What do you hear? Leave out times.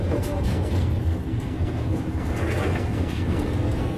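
Tram running along the street heard from inside the car: a steady low rumble of the wheels on the rails and the running gear.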